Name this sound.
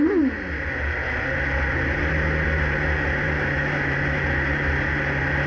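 race car engine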